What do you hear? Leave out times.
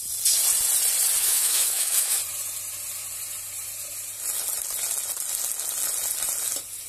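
Food frying in hot oil in a pan: a steady sizzling hiss that jumps between louder and softer stretches at several abrupt cuts, with a few light clicks.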